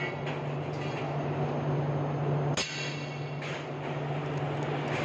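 Perforated sheet-steel cable tray knocking and clinking as it is worked into place by hand. There are several light metallic clicks and one sharp knock about two and a half seconds in, over a steady low hum.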